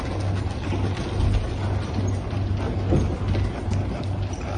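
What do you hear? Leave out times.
Hooves of a Quarter Horse gelding walking on the soft dirt footing of an indoor arena: a faint, steady series of dull hoofbeats.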